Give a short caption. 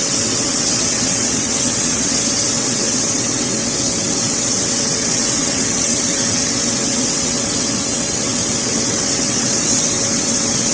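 Gravity-feed paint spray gun spraying a car body.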